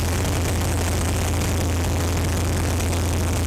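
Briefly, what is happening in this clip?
Motorboat engine running steadily at cruising speed: a loud, constant low drone over the rush of churning water.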